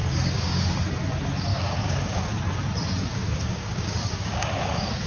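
Outdoor background noise: a steady low rumble, with short high chirps every second or so.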